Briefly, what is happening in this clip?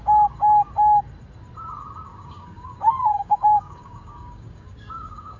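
White zebra dove (perkutut) cooing: soft coos between loud runs of short, evenly spaced staccato notes, with four such runs.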